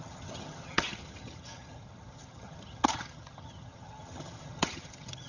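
Baseball smacking into a catcher's mitt, three sharp catches about two seconds apart.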